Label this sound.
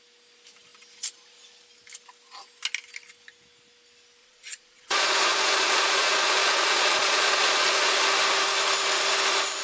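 table saw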